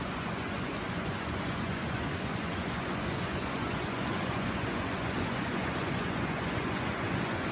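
Water rushing steadily over the low rock cascades of a waterfall, a continuous even rush.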